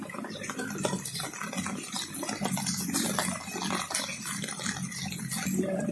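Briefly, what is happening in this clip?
Floodwater sloshing and splashing irregularly as someone wades through knee-deep water.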